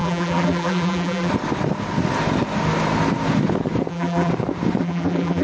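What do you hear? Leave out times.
Car driving, its engine and road noise heard from inside the cabin as a steady hum.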